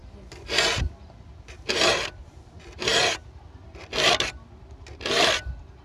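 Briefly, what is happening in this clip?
Bahco saw file stroked across the teeth of a steel hand saw to sharpen them.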